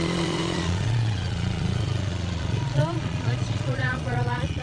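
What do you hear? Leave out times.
A 110cc quad's small single-cylinder engine running as it is ridden.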